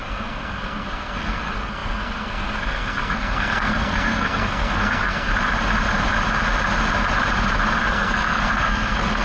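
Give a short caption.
Sport motorcycle riding at speed.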